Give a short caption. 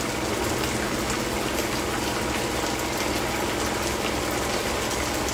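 Pans cooking on the hob: a steady, even sizzling hiss with a low hum under it and a few faint ticks.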